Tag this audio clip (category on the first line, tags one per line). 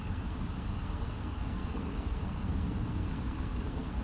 Soundscapes > Nature
nature
phenological-recording
raspberry-pi